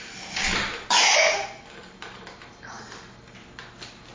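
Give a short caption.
Short vocal sounds from a person: one brief voiced note.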